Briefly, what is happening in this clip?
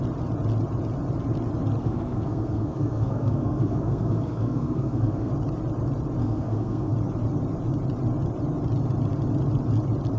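Steady low road and engine rumble heard inside the cabin of a Kia Forte driving along a highway at road speed.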